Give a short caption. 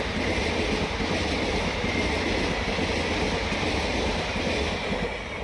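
Indian Railways WDG4 diesel-electric locomotive (EMD 16-cylinder two-stroke) passing at speed with its horn blowing.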